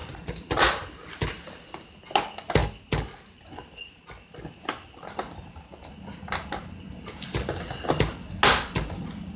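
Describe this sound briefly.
Plastic screen bezel of a Sony VAIO SVE17 laptop being prised off by hand, its retaining clips snapping loose in irregular sharp clicks.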